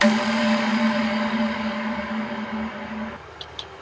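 A steady hum with hiss that starts suddenly and cuts off abruptly after about three seconds, followed by two short high chirps.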